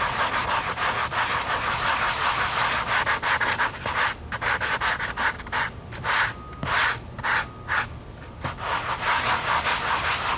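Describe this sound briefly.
Hand sanding a spackle-coated foam model-airplane wing with a sanding sponge: rapid back-and-forth scrubbing strokes.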